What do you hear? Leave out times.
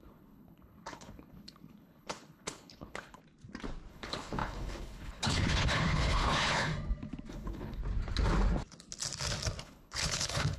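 A metal sheet pan scraping onto an oven rack and a loud thud.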